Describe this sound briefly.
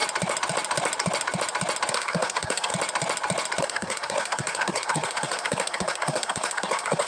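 Old Yanmar single-cylinder stationary diesel engine with spoked flywheels, running steadily at idle with an even, rapid knocking beat of its firing strokes. It has just had an oil change, and its owner reckons it runs so-so.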